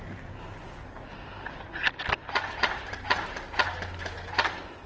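Airsoft M4-style rifle firing single shots: about seven sharp cracks, irregularly spaced, starting about two seconds in and stopping near the end.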